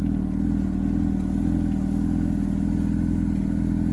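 A vehicle engine running at a steady speed, giving an even low hum with no revving.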